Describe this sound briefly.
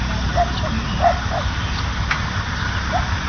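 Rural outdoor ambience: a steady low rumble with many short, repeated mid-pitched animal calls coming in irregular runs.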